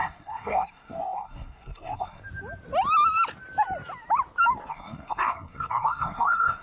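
Several harnessed sled dogs whining and yipping, many short cries that rise and fall and overlap, some drawn out into longer whines, while the team stands halted.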